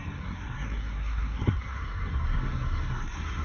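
Inside a car's cabin: a steady low rumble of engine and road noise, with a single short knock a little under one and a half seconds in.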